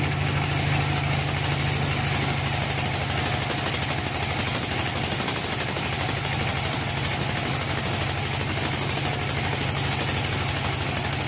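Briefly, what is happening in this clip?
Band sawmill running steadily, its blade cutting lengthwise through a log on the carriage, over the machine's low drone.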